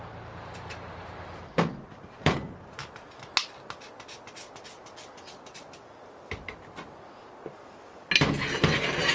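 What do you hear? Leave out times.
A round axe sharpening stone (puck) scrubbed back and forth by hand over the rusty steel head of a Collins double-bit axe, cleaning off the rust.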